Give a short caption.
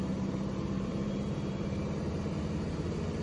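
Iveco Tector six-cylinder diesel of a Heuliez GX117 L city bus, heard from inside the cabin. It runs low and steady.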